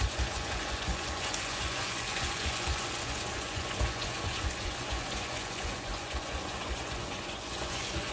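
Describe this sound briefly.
Tomato sauce frying in olive oil in a pan, sizzling steadily.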